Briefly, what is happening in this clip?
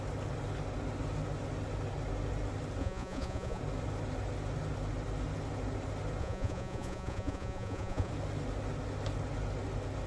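Steady low hum of a running kitchen appliance, with a few faint clicks of a wooden spoon against a stainless steel pan as boiling strawberry jam is stirred.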